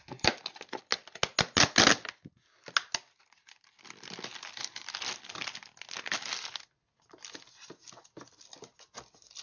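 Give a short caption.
Pink plastic toy packaging being torn open and crinkled by hand. A few soft rustles come first.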